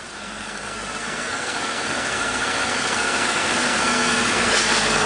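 Truck engine running steadily and growing gradually louder, driving the truck-mounted crane that holds a mini rice combine harvester in its slings.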